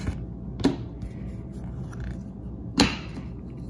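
Hockey cards being slid off a stack held in the hand: two short swishes of card on card, a faint one about a second in and a louder one about three seconds in.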